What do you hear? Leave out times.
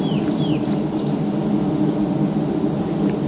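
Steady hum of many wild honeybees buzzing around their open comb.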